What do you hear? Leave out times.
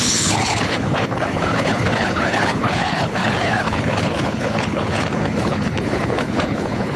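Steady road and wind noise from a moving vehicle driving along a highway, with wind buffeting the microphone.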